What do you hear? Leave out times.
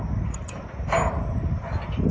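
Steel safety door lock pins being fitted back into the tailgate latches of a dump body: scattered sharp metal clicks and clanks over a steady low rumble.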